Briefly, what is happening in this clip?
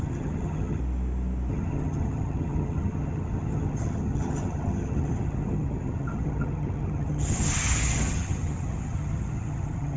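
Diesel engine of heavy shipyard machinery running steadily at a low drone.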